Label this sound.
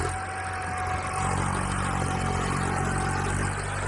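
engine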